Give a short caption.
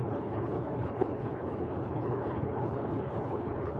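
Steady road and engine noise heard inside a car's cabin while driving at highway speed, with a faint steady hum running through it.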